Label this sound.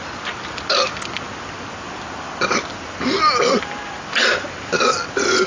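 burp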